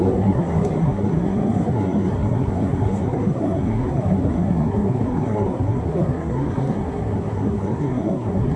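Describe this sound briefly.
Steady low rumble of a long escalator running.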